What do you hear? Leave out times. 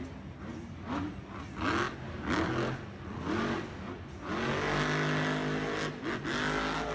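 Monster truck's supercharged methanol-burning V8 revving hard and easing off again and again as the truck drives and turns on the dirt, the pitch rising and falling in repeated surges.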